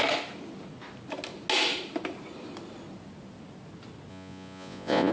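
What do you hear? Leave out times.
Handling noise from aluminium tracking gauge bars as plugs are pulled from them: a handful of separate sharp clicks and knocks.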